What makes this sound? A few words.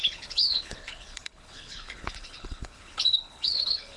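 goldfinch mule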